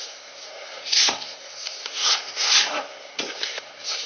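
Paperback books being slid out of a tightly packed wooden bookshelf: several short, faint scrapes and rustles of book covers rubbing against each other and the shelf.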